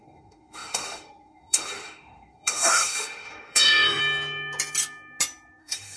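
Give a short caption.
A steel spatula scraping around a kadhai of boiling milk, sugar and ghee in a few strokes.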